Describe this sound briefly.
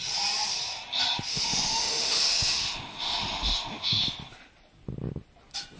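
Toy forklift's small electric motor and gearbox whirring in several bursts with short pauses, as it is driven and its forks moved by remote.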